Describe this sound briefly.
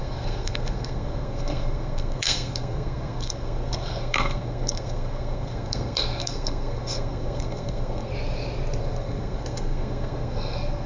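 Shellfish shell being picked apart by hand at the mouth: scattered sharp clicks and small cracks, a few much louder than the rest, with quiet chewing and mouth sounds, over a steady low hum.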